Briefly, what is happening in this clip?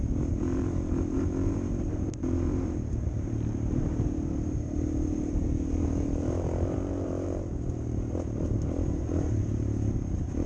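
Suzuki DR 400 dual-sport motorcycle's single-cylinder four-stroke engine running under way, its pitch rising and falling with the throttle and gear changes.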